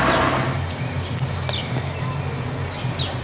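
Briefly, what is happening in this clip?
A bird chirping.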